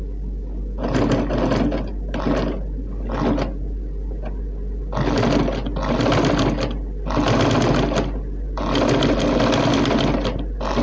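Sewing machine stitching a seam through denim in short stop-start runs, about eight bursts of a second or less each, beginning about a second in.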